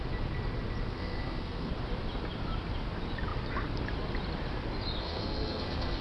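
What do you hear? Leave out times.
Steady, quiet outdoor background noise with faint birdsong: short repeated whistles and chirps that come and go.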